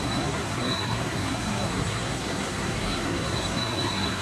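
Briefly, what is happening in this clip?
Steady hum of machine-shop machinery running, with a constant thin high whine over a low drone.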